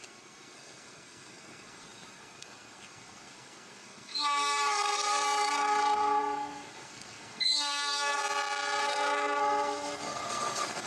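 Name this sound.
train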